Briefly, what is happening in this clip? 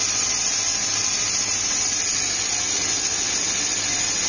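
CNC roll grinder at work: the grinding wheel cutting a rotating tungsten carbide roll under a flood of coolant. A steady high hiss of grinding and coolant spray over a constant low machine hum.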